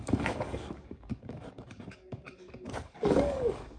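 Craft knife slitting the packing tape on a cardboard box, with scraping, tearing and crackling of tape and cardboard as the flaps are pulled open, and a brief wavering tone about three seconds in.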